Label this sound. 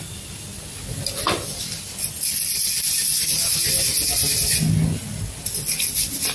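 brush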